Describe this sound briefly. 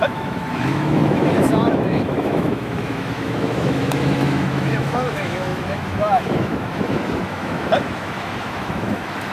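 Outdoor field ambience: indistinct voices of boys and a coach talking at a distance.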